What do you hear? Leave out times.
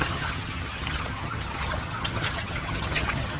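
Footsteps on wet slush and ice, with rain falling and tyres hissing on the wet road.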